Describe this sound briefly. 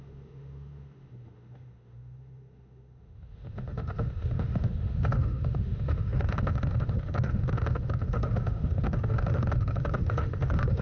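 A Toyota Tacoma pickup driving away up a dirt road, its engine hum fading.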